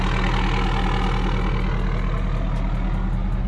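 Ford F-250 pickup truck's engine running with a steady low drone.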